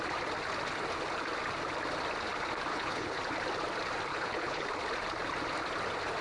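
Small stream running steadily over rocks and fallen branches.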